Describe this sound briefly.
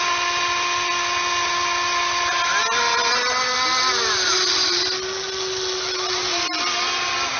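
Electric motors and gearboxes of a Huina 580 RC excavator whining as the boom, arm and bucket move, each movement a held tone that glides up or down in pitch as it starts and stops.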